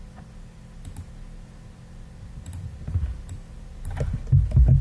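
Computer keyboard typing: a few faint clicks, then a quick run of loud keystrokes with a low thump to each, starting about four seconds in.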